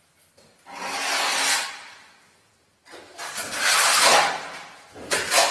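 Trowel scraping fine finishing mortar across a wall: three separate scraping strokes, the second the longest and loudest, with short pauses between.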